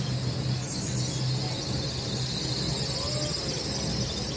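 Outdoor traffic ambience: a steady low engine hum with a faint high hiss above it.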